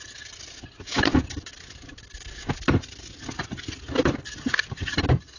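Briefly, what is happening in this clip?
Irregular scrubbing, scraping and knocks as the greasy metal parts of a rotary hammer are brushed clean.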